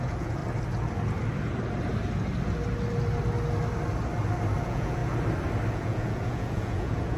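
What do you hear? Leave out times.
Automatic tunnel car wash heard from inside the car's cabin: water spraying and sheeting on the glass while cloth mitter strips and wrap brushes wash the car, over a steady machinery rumble with a faint motor whine.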